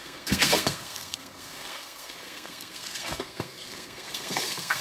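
Crunching and snapping of footsteps over debris, with a louder crunch about half a second in and scattered cracks and clicks after.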